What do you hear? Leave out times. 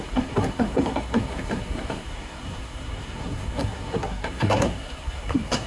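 A screwdriver undoing the screws around the detergent drawer opening of a Bosch/Siemens washing machine's front panel: faint, scattered clicks and small knocks of metal on screw and plastic.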